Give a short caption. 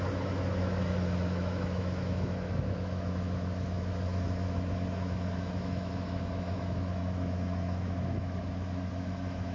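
Kubota DC-70 combine harvester's diesel engine running steadily under load as it cuts and threshes standing rice, a constant low hum with machinery noise above it.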